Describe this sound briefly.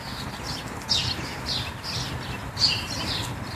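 Short high chirps on and off from small birds, with a few faint ticks in between.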